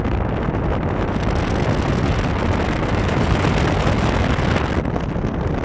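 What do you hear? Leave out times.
Wind buffeting the microphone.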